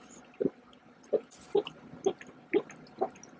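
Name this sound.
swallowing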